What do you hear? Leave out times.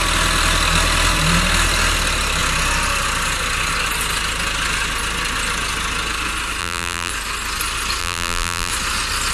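Massey Ferguson 385 tractor's diesel engine running steadily under load as it pulls a cultivator through soil.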